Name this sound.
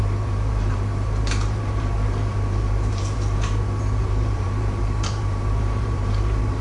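water tap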